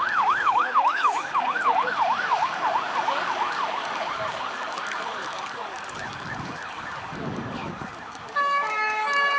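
Siren wailing up and down in pitch, the swings getting faster and faster until it fades out about halfway through; near the end a run of short beeping notes at stepped pitches starts.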